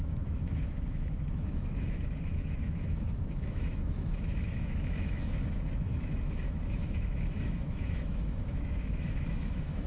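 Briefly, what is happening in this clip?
Van driving along the road: a steady low rumble of engine, tyres and wind noise.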